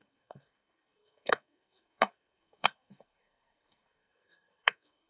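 Fluffy slime being pressed and kneaded by hand, giving a few sharp, separate clicks and pops, about five of them, with very little sound between them.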